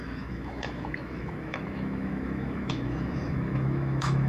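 Small pump spray bottle spraying slime activator onto clear slime: about five short, sharp clicks of the sprayer, the loudest about four seconds in, over a faint low hum.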